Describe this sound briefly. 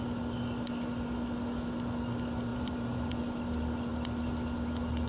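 Sharp, scattered clicks of a female northern cardinal cracking sunflower seeds at a window feeder.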